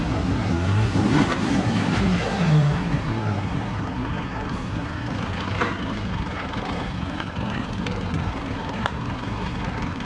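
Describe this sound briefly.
Street traffic.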